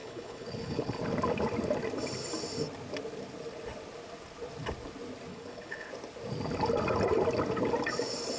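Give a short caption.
Scuba breathing through a regulator underwater.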